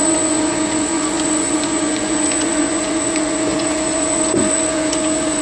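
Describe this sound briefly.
Electric motors and gearing of two Aristo-Craft E8/E9 G-scale model diesel locomotives humming steadily with a held tone as they run along the track, with a few light clicks from the wheels and couplers.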